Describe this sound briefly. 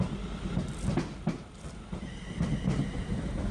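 ScotRail electric multiple-unit train running through the station throat, its wheels clacking irregularly over rail joints and points above a steady low rumble.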